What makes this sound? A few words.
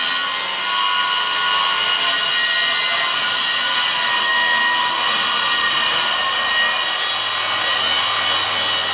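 circular saw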